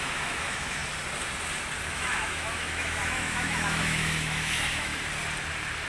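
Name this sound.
wind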